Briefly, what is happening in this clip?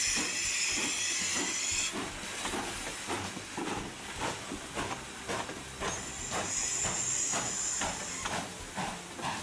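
Spokane, Portland & Seattle 700, a 4-8-4 steam locomotive, starting away.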